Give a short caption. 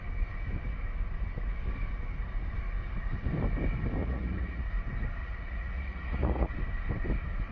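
Steady low rumble and drone of a large container ship passing close, with a steady high hum running through it. Wind gusts buffet the microphone in irregular thumps.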